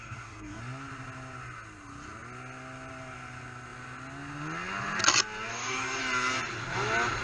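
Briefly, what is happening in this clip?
Two-stroke snowmobile engine being ridden hard, its revs rising and falling again and again as the throttle is worked.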